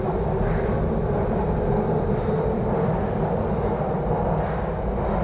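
Nagoya Municipal Subway Meijo Line 2000 series train pulling out of the station past the platform, its wheels and motors making a loud, steady running noise.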